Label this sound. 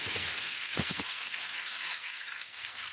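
rain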